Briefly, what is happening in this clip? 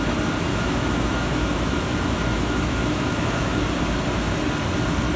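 ICE high-speed train standing at the platform, its cooling and air-conditioning running with a steady hum under the station roof.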